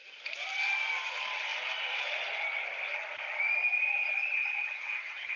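Large audience applauding at the end of a talk, starting just after the speaker's closing "thank you", played back over a video call.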